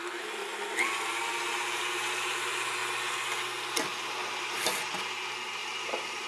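KitchenAid tilt-head stand mixer running steadily, its whisk beating heavy cream with sugar and vanilla toward firm peaks; the motor hum climbs and settles at a higher speed about half a second in. Two light clicks sound over it near the middle.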